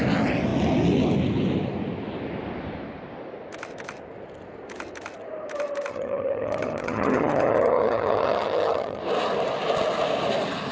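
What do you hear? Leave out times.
Jet roar of USAF F-15 Eagles' twin turbofan engines on low-level passes, swelling and fading several times as the jets go by.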